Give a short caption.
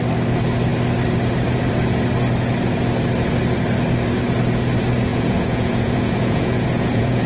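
Light aircraft's piston engine and propeller droning steadily, heard from inside the cabin.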